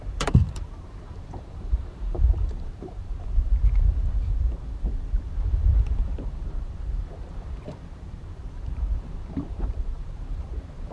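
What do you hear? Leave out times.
Gusty low rumble of wind and water around a small boat drifting on a lake.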